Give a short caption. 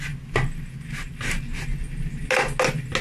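Metal spoon scooping thick cake batter and spreading it into a floured metal baking tin: irregular clinks, taps and scrapes of the spoon against bowl and tin.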